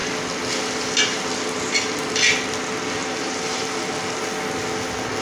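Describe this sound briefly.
Okra and spice powder being tossed by hand on a hot iron tawa.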